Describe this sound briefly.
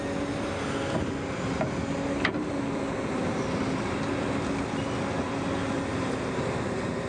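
Komatsu PC800LC hydraulic excavator's diesel engine and hydraulics working hard as it digs soil, swings and dumps into a dump truck, the engine pitch shifting with the load.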